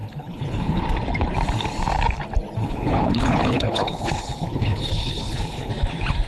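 Scuba divers breathing underwater through their regulators: stretches of hiss alternating with bubbling rushes of exhaled air.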